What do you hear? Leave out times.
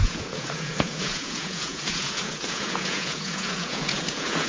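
Footsteps pushing through dense wet bush undergrowth: ferns and branches brushing and rustling against clothing, with twigs snapping.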